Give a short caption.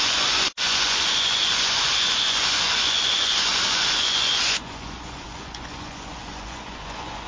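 Small angle grinder with a thin cutting disc running at speed and grinding the steel guard of a knife, a steady hiss over a high whine.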